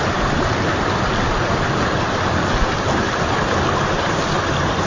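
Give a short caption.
Steady rush of flowing water.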